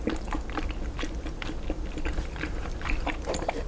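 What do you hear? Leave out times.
Close-miked mukbang eating: chewing of rosé tteokbokki and bites into crispy Korean fried foods such as a battered vegetable fritter, with a steady run of small wet chewing clicks and several louder crackling crunches of fried batter.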